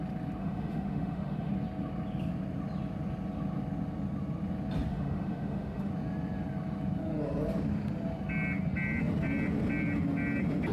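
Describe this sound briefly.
JCB 3DX backhoe loader's diesel engine running loud and steady.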